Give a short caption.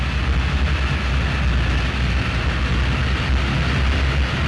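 Bluebird K4 racing hydroplane running flat out across the water: a loud, steady engine noise with a deep low hum underneath, unchanging throughout.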